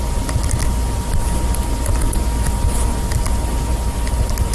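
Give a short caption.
Computer keyboard typing and mouse clicking, irregular scattered clicks over a faint steady hum.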